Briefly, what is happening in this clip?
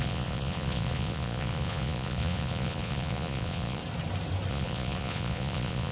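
Marinated beef slices sizzling and crackling in butter and sauce in a frying pan, steady throughout, over a constant low hum.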